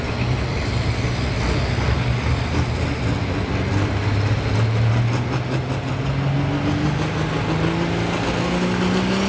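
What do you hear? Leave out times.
Turbocharged diesel engine of a John Deere light pro stock pulling tractor under full load, dragging the weight-transfer sled.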